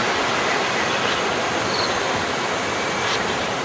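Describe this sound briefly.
Steady outdoor insect chorus: a continuous high-pitched shrill.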